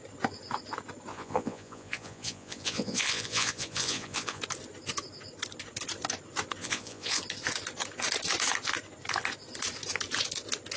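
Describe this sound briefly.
Close handling sounds of clear adhesive tape being pulled from its roll and snipped with scissors, with scattered taps, clicks and rustles as it is pressed onto a paper-covered cardboard box.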